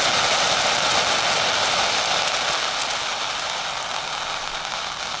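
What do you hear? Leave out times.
Red pyrotechnic distress hand flare, two years past its expiry date, burning with a steady hiss.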